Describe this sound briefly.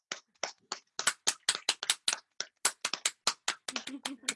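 Hands clapping in applause.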